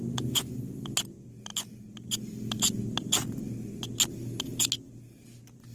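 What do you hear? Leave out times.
A folding knife's blade scraped down a ferrocerium fire steel in short strikes to throw sparks onto shaved wet-fire tinder, making a string of sharp, irregular scrapes and clicks. A steady low rumble sits under it.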